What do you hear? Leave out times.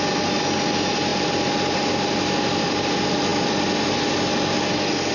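ShopBot CNC router running steadily, its spindle whining as the bit cuts into an OSB sheet, with the dust collection running through the spindle's hose.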